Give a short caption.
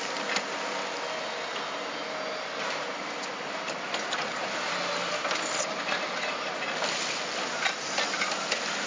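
Diesel engine of a tracked hydraulic excavator running steadily on a construction site.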